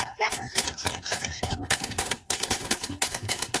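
A Silver Reed 500 manual typewriter being typed on in a quick run of key strikes. Its carriage bell dings, but not as clearly as it should. The machine has been jamming, with keys not quite reaching the paper.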